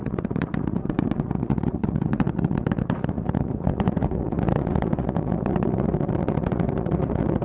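Space Launch System rocket in powered ascent: a loud, steady rumbling roar shot through with dense crackling from its solid rocket boosters and four RS-25 core stage engines.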